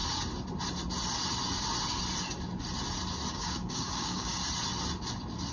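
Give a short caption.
Ceiling fan running with badly worn bearings, making a steady grinding, rubbing noise. Two brief, louder high-pitched tones stand out.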